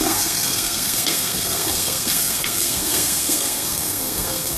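A wooden spoon stirs chicken, onions and spices frying in a large aluminium pot, over a steady sizzle. The spoon knocks against the pot a few times.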